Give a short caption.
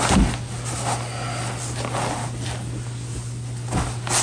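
A quilt rustling as a person settles under it on a camp cot.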